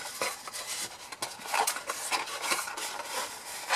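Folded cardstock being handled and shaped into a box, the card rustling and rubbing against itself and the board, with a sharper tap a little under two seconds in.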